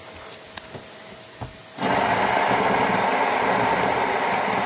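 Fidget spinner whirring as it spins on the ground. The whirr starts suddenly about two seconds in, after a few faint clicks, and runs steadily.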